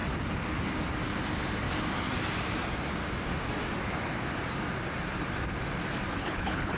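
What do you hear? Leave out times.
Steady low rumble of a diesel-hauled train moving slowly away through a rail yard, blended with traffic noise.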